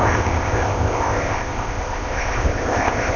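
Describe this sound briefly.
Wind buffeting the microphone, over the distant steady whine of a ducted-fan model jet flying overhead.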